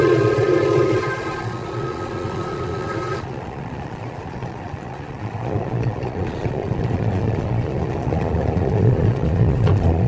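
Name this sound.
steam train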